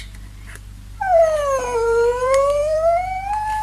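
A voice imitating a door creaking open: one long, drawn-out squeak lasting about two and a half seconds that falls in pitch and then rises again.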